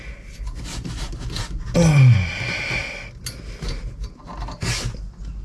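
Fingers working a small nut onto the threaded rod of a tractor's clutch cable linkage in a cramped space: faint rubbing and a few small metallic clicks. About one and a half seconds in, a man makes a short wordless vocal sound that falls in pitch, the loudest sound here.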